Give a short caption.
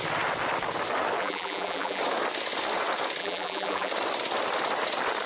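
A 199cc Jintian 165F single-cylinder air-cooled diesel engine on a mini bike, running under load while the bike is ridden, with a fast, even run of firing knocks.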